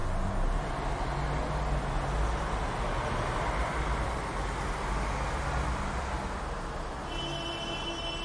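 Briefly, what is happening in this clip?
Busy street traffic: a steady rumble of vehicle engines and tyres.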